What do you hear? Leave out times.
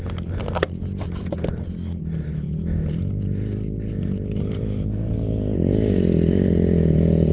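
Dirt bike engines running at idle, with scattered knocks and scrapes.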